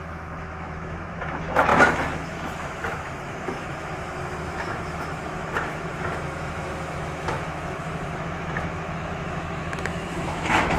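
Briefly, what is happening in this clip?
CAT hydraulic excavator's diesel engine running steadily while its demolition jaw breaks up a building, with crashes and crunches of falling debris and metal sheeting.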